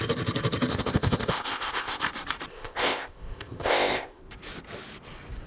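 Hand sanding a boat deck hatch with a sanding block, in quick back-and-forth strokes. Then two puffs of breath blowing the dust away about two and a half and three and a half seconds in, followed by softer rubbing as a cloth wipes the frame.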